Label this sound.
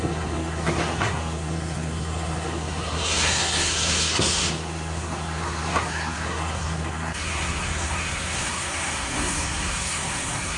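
milking machine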